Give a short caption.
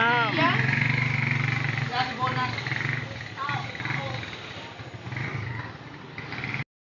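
A motor vehicle engine running steadily nearby, with people's voices around it.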